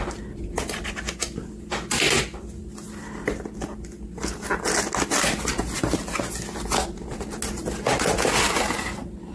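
A cardboard toy box being opened by hand and a clear plastic packaging tray sliding out. Scattered short rustles and scrapes, the loudest about two seconds in.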